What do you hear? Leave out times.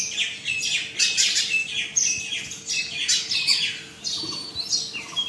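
Birds chirping and calling over and over.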